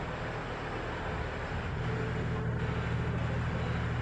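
Steady low engine rumble, a little louder from about halfway through.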